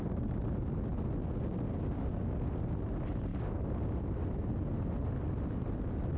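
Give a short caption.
Steady, heavy wind noise on the microphone over the outboard engine and hull of a bass boat running at full throttle, speeding up from about 50 to 76 mph.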